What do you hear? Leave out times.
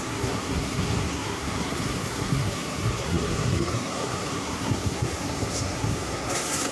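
Indistinct voices talking in irregular bursts over a steady mechanical hum.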